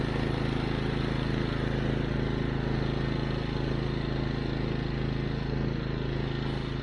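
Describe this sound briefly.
A portable generator's engine running steadily.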